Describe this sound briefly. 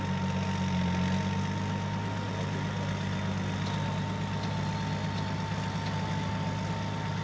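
Unimog 404 prototype trial truck's engine running at low, fairly steady revs as it crawls over a dirt mound, with a steady high whine above the engine's drone.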